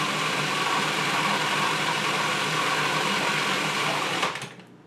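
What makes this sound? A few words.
food processor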